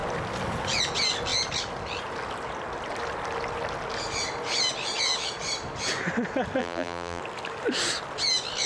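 Birds squawking in three bursts of harsh, high, repeated calls, about a second in, around five seconds in, and near the end, over steady wind noise on the microphone.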